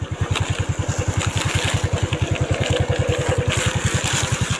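A small engine running steadily with an even, low putter of about twelve beats a second.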